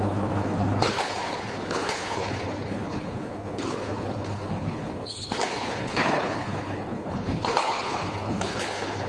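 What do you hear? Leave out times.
Squash rally.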